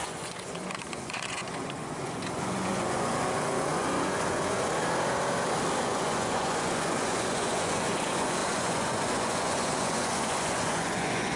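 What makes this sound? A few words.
truck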